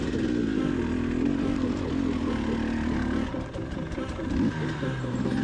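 Two-stroke enduro dirt bike engine revving up and down again and again under throttle as the bike is ridden along a tight trail.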